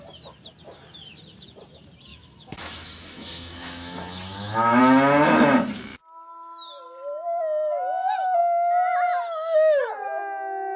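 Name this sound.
animals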